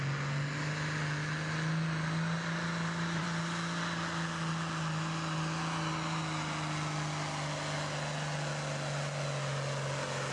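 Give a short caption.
Ford pulling tractor's diesel engine at full throttle, dragging a weight-transfer sled under heavy load.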